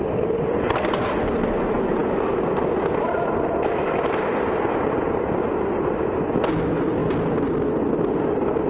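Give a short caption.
Ice hockey play in an arena.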